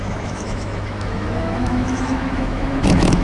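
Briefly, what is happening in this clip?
Electric bicycle riding along a paved path: tyre and wind noise.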